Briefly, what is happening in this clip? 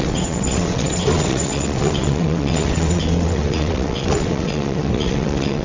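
Inside a New Flyer XN40 natural-gas city bus under way: a steady engine and road drone, with light squeaks and rattles from the cabin.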